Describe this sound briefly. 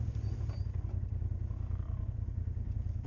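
Off-road vehicle engine running steadily at low trail speed, its pitch wavering a little with the throttle, with occasional knocks and rattles from the rough trail.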